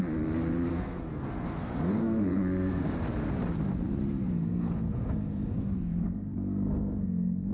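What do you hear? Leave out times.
Motocross bike engine revving hard and falling back over and over as the rider accelerates and backs off the throttle lap after lap, heard close from the bike's onboard camera.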